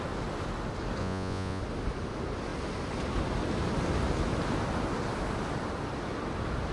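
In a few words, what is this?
waves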